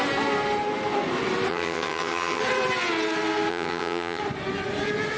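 Several racing sport motorcycles' engines running at high revs, their overlapping pitched tones stepping and sliding up and down as the bikes accelerate and pass.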